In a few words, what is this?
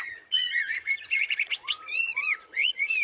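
birds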